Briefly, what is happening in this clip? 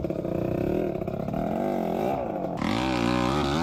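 Dirt bike engine revving up and down as it is ridden off-road, its pitch rising and falling over and over.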